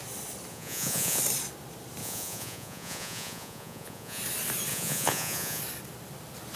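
Sharpie marker drawing lines on fabric along a quilting ruler, in several strokes of a second or two each, with one sharp tick a little past four and a half seconds in.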